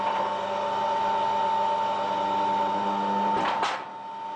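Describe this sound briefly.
Electric wire stripping machine running with a steady motor hum as a thick aluminium cable with red PVC insulation is fed through its blades on a test pass to set them.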